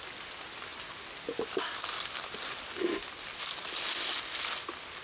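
Dry fallen leaves crackling and rustling under bare feet and as a bowl is set down on the leaf litter, with a sharp knock about two seconds in and a duller knock about a second later.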